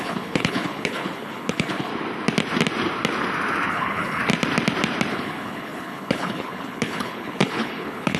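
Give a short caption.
Aerial fireworks display.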